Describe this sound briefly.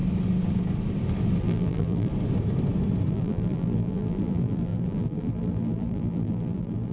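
Flight-deck noise of a Boeing 767-300ER rolling out on the runway after landing, its reverse thrust just stowed.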